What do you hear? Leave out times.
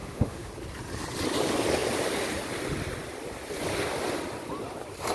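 Small waves of the Sea of Azov breaking and washing over the sandy shallows.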